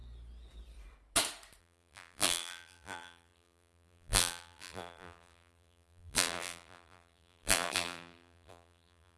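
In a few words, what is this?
airsoft pistol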